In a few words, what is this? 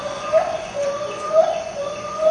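bird call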